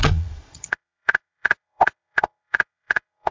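A DAW click track playing back doubled: each click is followed a split second later by a second copy, about three pairs a second, because plugin delay compensation has been switched off and the delayed track no longer lines up with the original. A short dull thud comes just before the clicks start.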